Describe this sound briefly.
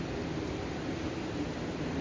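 Steady noise with a faint low hum, most likely from an electric pedestal fan running in the church.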